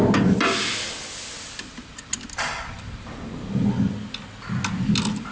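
Small sharp clicks and light rustling from hands working wires into the terminals of a mixer control switch, with a few soft handling knocks.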